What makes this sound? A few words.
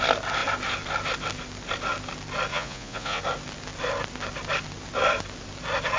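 breathing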